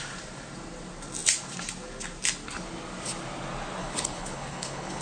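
A few sharp, irregular clicks and light scraping as a soft rubber cover is pressed by hand onto a metal mirror-holder bracket.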